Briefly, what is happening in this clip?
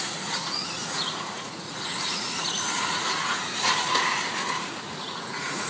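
Yokomo B-Max4 III 1/10 electric 4WD buggy running on a turf-carpet track: its electric motor whines up and down with the throttle over the steady rush of the tyres, with a few sharp knocks as the car lands and bumps over the track.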